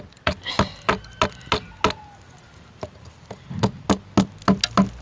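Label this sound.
wooden stick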